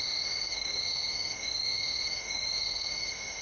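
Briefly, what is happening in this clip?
Night chorus of frogs and insects at a waterhole.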